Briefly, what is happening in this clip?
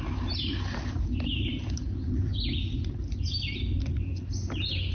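Songbirds chirping, many short repeated calls.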